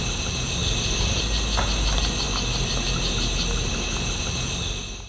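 Chorus of jungle insects: a steady high-pitched buzz layered with a pulsing trill, fading out just before the end.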